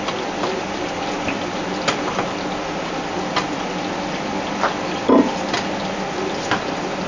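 Pork ribs in a frying pan sizzling faintly, with scattered sharp pops of spitting fat. About five seconds in there is a single louder knock.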